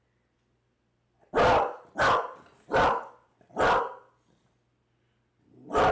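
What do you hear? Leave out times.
A dog barking loudly in short, sharp barks.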